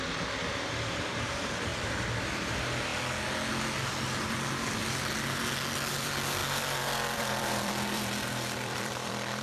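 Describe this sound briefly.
A backhoe racing down a drag strip at speed.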